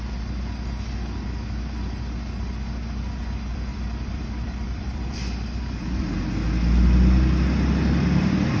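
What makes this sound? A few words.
truck engine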